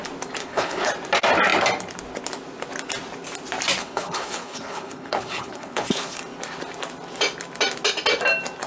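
A black plastic spoon stirring thick gravy in a nonstick pan, scraping and knocking against the pan at irregular moments.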